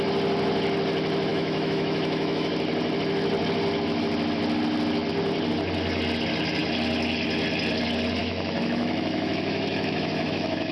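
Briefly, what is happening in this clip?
AMC 360 V8 in a 1983 Jeep J-10 idling steadily, heard at the exhaust while still cold from a cold start.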